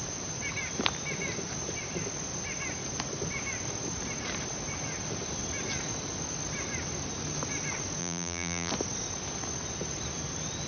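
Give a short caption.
A steady, high-pitched chorus of insects buzzing without a break.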